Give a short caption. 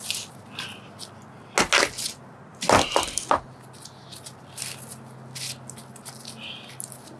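Concrete sidewalk being broken up by hand with a sledgehammer and crowbar. Sharp cracking strikes on concrete.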